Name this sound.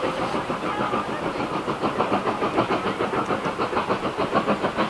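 steam locomotive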